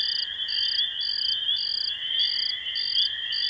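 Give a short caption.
Night ambience of crickets.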